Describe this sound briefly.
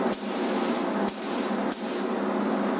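Gravity-feed paint spray gun hissing in bursts as the trigger is pulled: two longer passes.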